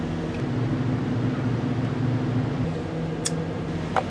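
Steady hum of a railroad passenger car's equipment room running on 480-volt shore power, with several steady low tones over a noise of fans and air conditioning. A single light click comes about three and a half seconds in.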